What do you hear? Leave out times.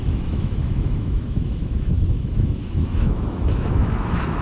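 Wind buffeting the microphone over the sound of surf breaking on a pebble beach.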